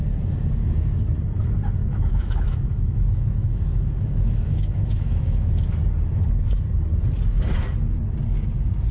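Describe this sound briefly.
Car's engine and tyres rumbling steadily from inside the cabin as it drives slowly along a road.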